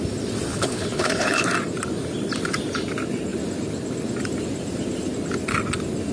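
A steady low outdoor rumble with scattered light clicks and knocks as small die-cast toy cars are picked up and handled.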